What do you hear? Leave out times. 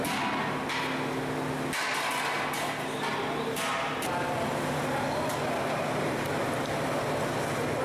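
Steady rushing noise of large gas burners firing under big cooking pots.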